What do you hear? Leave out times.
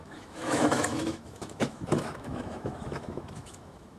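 White plastic patio table being handled and shifted on brick paving.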